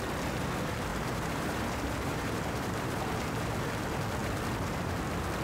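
Steady background of distant traffic: an even low rumble with a soft hiss above it. No single event stands out.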